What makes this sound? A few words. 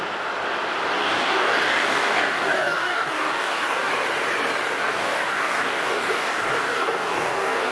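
train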